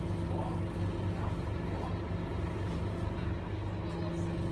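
Scania DC9 9.3-litre five-cylinder diesel engine of a Scania K280UB6 bus running at a steady, even pitch, heard from inside the passenger cabin as a low hum.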